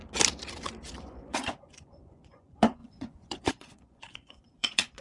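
Unboxing: a cardboard box and its plastic packaging tray being handled, giving scattered taps, clicks and rustles, a few of them sharper knocks.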